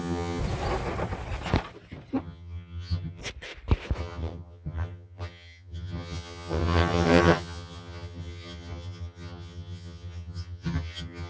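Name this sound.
golf cart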